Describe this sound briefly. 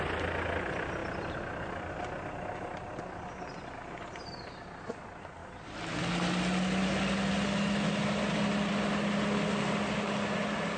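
A 4x4 SUV driving on a rough dirt road, its engine running with tyre noise on the gravel and dirt; the sound changes abruptly several times.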